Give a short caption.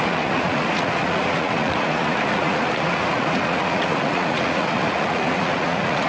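Shallow stream rushing steadily over rock slabs, a constant even wash of water noise.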